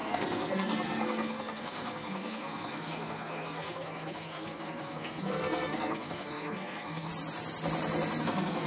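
Loud bursts of compressed-air hiss from paint-shop air equipment: a short one at the start, one of about four seconds, then one of about two seconds, each cut off sharply. A small motor runs steadily underneath.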